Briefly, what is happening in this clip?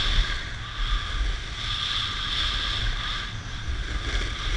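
Skis carving turns down freshly groomed corduroy snow: a scraping swish.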